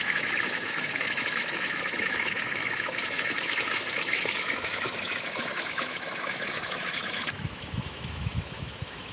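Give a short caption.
Water from a small spring pouring out of a spout and splashing onto stones.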